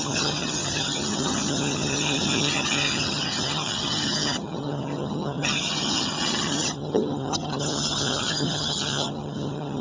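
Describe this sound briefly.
Garden hose nozzle spraying water onto an evaporator coil's fins to rinse off foamed coil cleaner.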